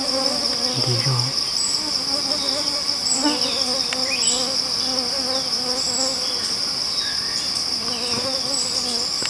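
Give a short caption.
Steady high-pitched drone of insects, with a few faint short chirps scattered through it.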